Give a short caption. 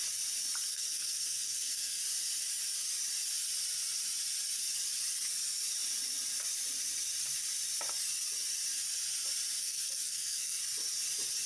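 Steady high hiss, with a few faint taps and soft knocks as raw chicken pieces are handled and laid on a metal baking tray.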